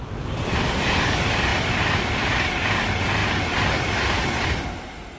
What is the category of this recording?
Soundscapes > Nature